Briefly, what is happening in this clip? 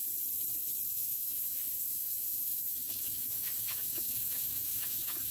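Tap water running steadily into a stainless steel sink as a clear plastic vacuum dust bin is rinsed under it, with a few sharp knocks as the bin is handled.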